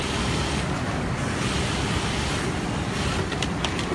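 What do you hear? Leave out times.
Brother industrial single-needle sewing machine stitching a fabric strip, over a steady background rumble.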